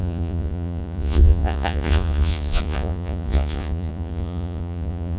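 Trading cards and pack wrappers being handled, faintly: scattered small clicks and crinkles, with one soft low thump about a second in.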